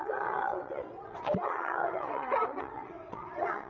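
Several children shouting and calling out together in an excited jumble of voices, with one sharp knock about one and a half seconds in.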